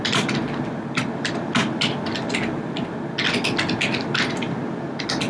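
Typing on a computer keyboard: scattered single keystrokes and short runs of clicks, with a quicker run of several keys about three seconds in.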